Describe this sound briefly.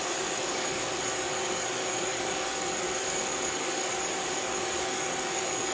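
Mazak ST-20 CNC mill-turn lathe running with a steady motor whine of several fixed tones over a hiss.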